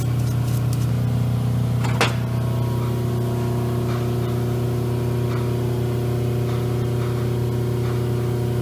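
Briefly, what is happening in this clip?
Milling machine cutting metal with an end mill under coolant: a steady spindle whine over dense cutting noise.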